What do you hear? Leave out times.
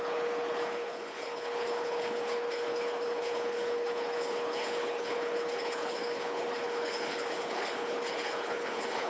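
Old belt-driven machinery running off an overhead line shaft, with flat belts over pulleys and a large rotating drum: a steady mechanical clatter and rattle over a constant hum on one pitch.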